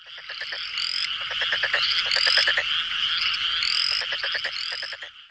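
Frogs calling: trains of rapid pulsed croaks, with a short rising chirp repeating every second or so over a steady high trill. The calls cut off suddenly near the end.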